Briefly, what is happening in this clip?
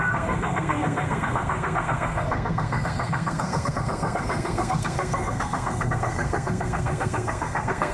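Roller coaster car running along its track, heard from the seat: a loud, steady rumble with a fast, even clatter.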